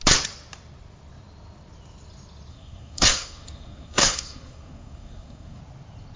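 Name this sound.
airsoft pistol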